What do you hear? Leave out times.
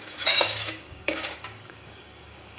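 Steel ladle scraping and clinking against a steel bowl as thick, pulpy raw mango panna is stirred and ladled into a glass.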